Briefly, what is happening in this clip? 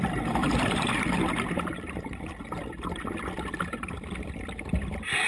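Scuba diver breathing through a regulator underwater.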